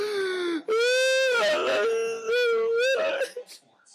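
A young man's exaggerated mock crying: a short falling wail, then several long, drawn-out wails held on one pitch, with a laugh breaking in about halfway through.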